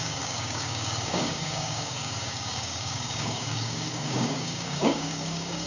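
Pork chops sizzling in hot oil in a frying pan, a steady hiss over a low hum. Two short knocks, the louder one about four and a half seconds in.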